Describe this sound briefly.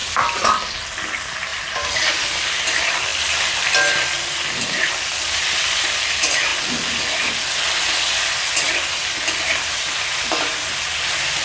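Pieces of koi fish sizzling steadily in hot mustard oil in a metal kadai, being lightly fried.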